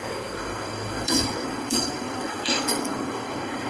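A metal ladle knocking three times against a stainless steel pot, each a sharp clink with a brief ring, the first the loudest.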